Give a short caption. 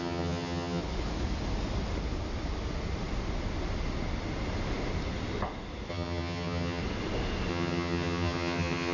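Seoul Subway Line 8 (Byeollae Line) train arriving at an underground platform behind screen doors.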